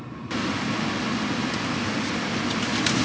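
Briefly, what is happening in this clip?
A plastic sleeve around a bouquet of roses crinkling as it is handled. After a sudden cut, a quieter stretch.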